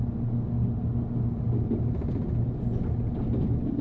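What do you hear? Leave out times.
Cabin running noise of a 787-series electric express train moving at speed: a steady rumble from the wheels and track with a low, even hum underneath.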